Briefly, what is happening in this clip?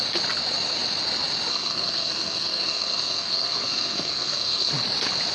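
Steady high-pitched drone of insects, with a few brief small splashes from hands groping in shallow stream water, two of them close together late on.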